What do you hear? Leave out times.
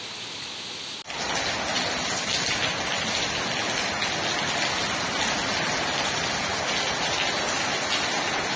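Heavy rain falling at night, a steady hiss.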